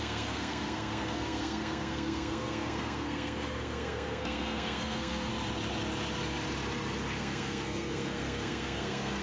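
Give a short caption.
Mini excavator's diesel engine running steadily, with pitch shifting slightly as the hydraulics work the boom, and a wood chipper's engine running alongside.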